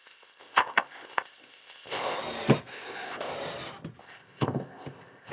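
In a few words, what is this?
cordless drill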